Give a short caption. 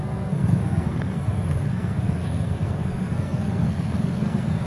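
Steady low outdoor rumble.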